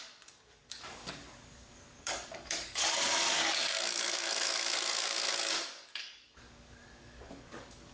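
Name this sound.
ratchet wrench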